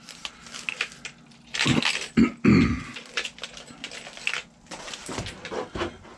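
Cellophane-wrapped plastic parts trays crinkling and clicking as they are handled and set down on a workbench, with a sharp knock about two and a half seconds in.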